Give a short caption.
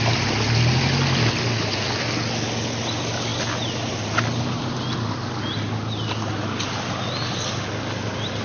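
Shallow stream trickling over stones, with a vehicle engine idling steadily underneath.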